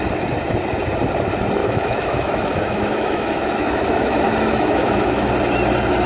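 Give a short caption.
Caterpillar crawler excavator's diesel engine running steadily under hydraulic load as the bucket digs in and lifts a load of soil.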